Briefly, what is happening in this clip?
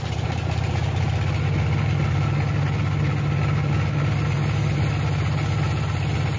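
Band sawmill's motor and belt drive running steadily with a loud, even low hum, idling between cuts.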